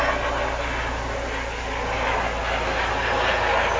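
Steady low drone of a distant engine.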